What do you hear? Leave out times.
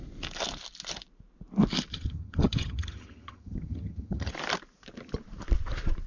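Irregular crunching, crinkling and tearing handling noises in several short bouts.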